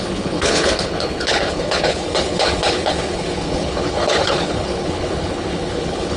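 Stainless steel sauté pan of potatoes and onions clanking against a gas range grate as it is handled: a quick run of sharp metal clanks starting about half a second in, another cluster past the middle and a lighter one near the end, over a steady hiss.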